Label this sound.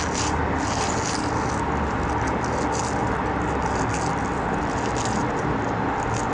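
meat kneading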